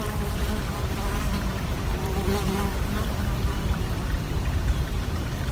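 A flying insect buzzing faintly, its pitch wavering as it moves, fading out about halfway through.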